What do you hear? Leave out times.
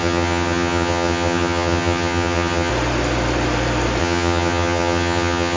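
Tofu pancake frying in a little olive oil in a non-stick pan on an induction cooker: a steady sizzle over the cooker's low, even electric hum.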